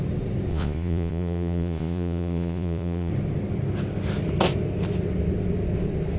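Metro train carriage interior: steady low rumble and hum of the train, with a few sharp clicks.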